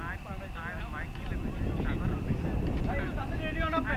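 Distant voices of people calling and talking, over a steady low rumble that grows louder about one and a half seconds in.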